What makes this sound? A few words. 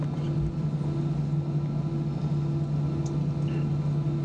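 airplane cabin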